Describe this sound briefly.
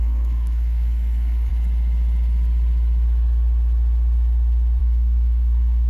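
1986 Toyota pickup's 22R four-cylinder engine cold-started.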